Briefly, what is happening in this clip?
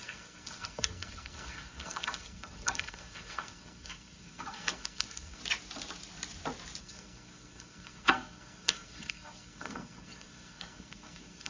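Soft scattered clicks and rustles of playing cards being gathered and shuffled on a card table.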